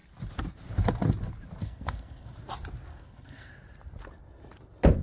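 Someone getting out of a car: scattered knocks and rustling, then footsteps on pavement. About four and a half seconds in, the Civic Type R's door shuts with a single heavy thud.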